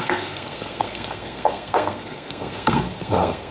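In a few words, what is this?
frying pan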